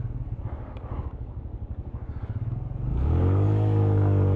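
Suzuki GS150SE's single-cylinder four-stroke engine running under way at low revs, pulsing evenly. About three seconds in the throttle opens and the engine note climbs, then holds louder and higher.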